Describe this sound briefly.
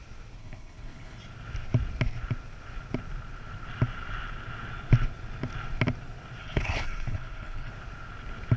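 Snowboard sliding and carving down packed snow, the board's scraping hiss over a low rumble of wind on the microphone, with frequent short knocks and thumps as it rides over bumps.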